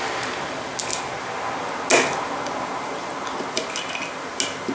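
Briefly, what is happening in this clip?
Sharp, scattered clicks of a screwdriver tip and small parts against the back of a Glock pistol slide as a tube is pushed in to fit a new slide cover plate.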